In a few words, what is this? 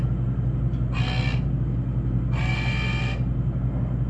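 toy motor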